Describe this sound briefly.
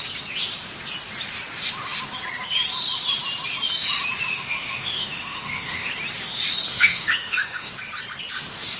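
Wild birds calling and chirping in repeated short phrases.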